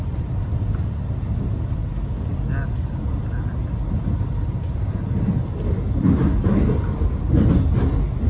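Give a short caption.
Running noise heard inside an X'Trapolis electric suburban train.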